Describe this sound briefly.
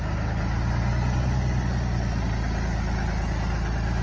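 Engine of a heavily loaded modified truck working, its low note rising and falling as it labours.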